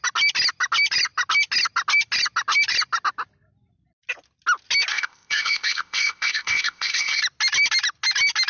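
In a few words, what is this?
francolin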